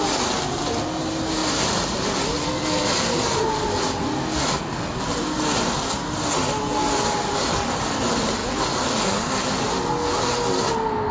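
Small handheld electric grass trimmer running as it cuts long grass, its whine rising and falling in pitch about once a second as the cutting head bites into the grass and frees up again.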